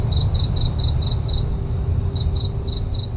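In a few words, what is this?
cricket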